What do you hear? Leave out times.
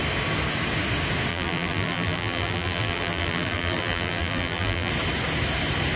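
Crane machinery running steadily while it holds a marble block on wire-rope slings: a continuous drone with a constant high whine.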